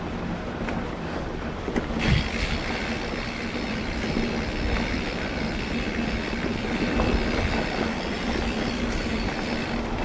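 A small electric motor and gears whine steadily with several high tones, setting in about one and a half seconds in, over a low steady hum and rumble.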